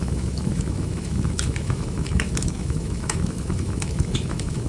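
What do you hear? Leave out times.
Ambient soundscape: a steady low rumble with irregular sharp crackles and ticks scattered over it.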